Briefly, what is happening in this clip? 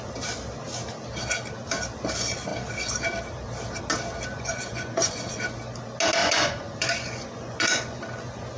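A metal fork scraping and clinking against a stainless steel skillet as chopped onions and flour are stirred together.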